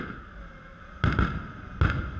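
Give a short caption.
Aerial fireworks shells bursting with a dozen or so sharp booms, irregularly spaced, some in quick pairs and runs, each with a short echoing tail.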